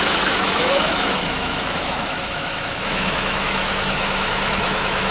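John Deere 5210 tractor's diesel engine running steadily, with an even low hum.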